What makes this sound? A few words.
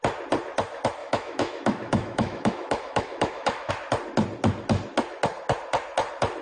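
hammering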